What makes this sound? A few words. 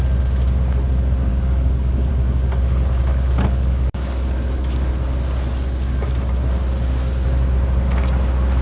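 boat engine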